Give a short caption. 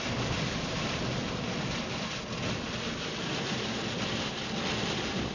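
Hurricane wind driving heavy rain against a car's windshield and body, heard inside the car as a dense, steady rush over a low rumble.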